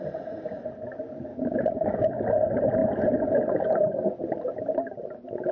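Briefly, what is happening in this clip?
Scuba diver breathing out through a regulator underwater.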